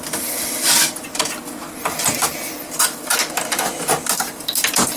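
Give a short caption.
Handling noise from a cassette deck being reassembled.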